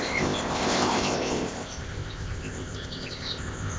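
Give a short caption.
Outdoor nature ambience.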